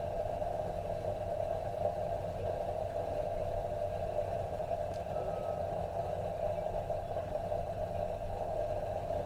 water flowing through a pump in a well. (roland r-07)